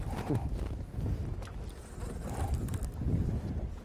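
Wind and choppy water noise around a small fishing boat, with a few faint knocks, and a short falling grunt about half a second in.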